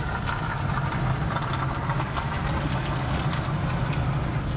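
A car's engine and tyre noise running steadily, heard from inside the cabin.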